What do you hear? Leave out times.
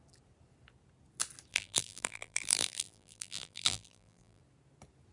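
Glossy slime squeezed, lifted and stretched by hand.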